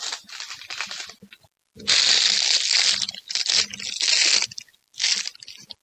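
Paper towel rustling and crinkling as it is handled by hand, in several short bursts, the loudest stretch in the middle.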